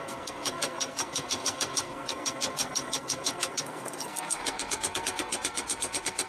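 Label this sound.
forging hammer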